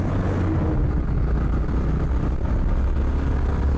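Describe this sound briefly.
Yamaha R15's single-cylinder engine running at a steady cruise, heard from on the bike with wind rushing over the microphone.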